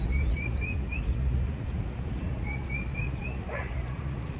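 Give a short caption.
An animal calling over and over.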